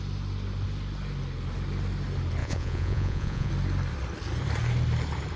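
A small boat's engine running steadily at low speed, a low even hum whose note dips and shifts briefly about four seconds in.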